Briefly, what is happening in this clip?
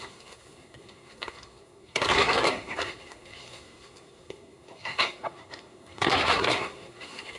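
A tarot deck being shuffled by hand: four short bursts of cards riffling and slapping together.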